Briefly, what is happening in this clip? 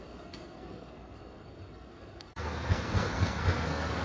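Loaded wagons of a narrow-gauge sugarcane train rolling past on street track, a steady rumble with light wheel clicks.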